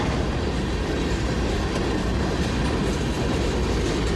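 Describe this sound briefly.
BNSF coal train's steel hopper cars rolling past, a steady rumble of wheels on rail with occasional clicks as the wheels pass over the track.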